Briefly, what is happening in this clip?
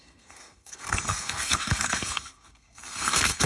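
Paper pages of a paperback comic book being handled and turned.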